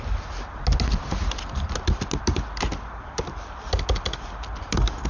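Typing on a computer keyboard: irregular, quick key clicks, with a few louder keystrokes.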